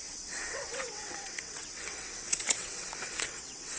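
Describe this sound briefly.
Steady high-pitched insect chorus, with scattered sharp clicks and a few short, faint calls that bend in pitch.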